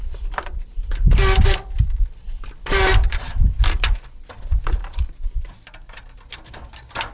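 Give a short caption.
Sheet aluminium wing skin being pressed and worked by hand over Cleco-held ribs: scattered clicks and light metallic rattles.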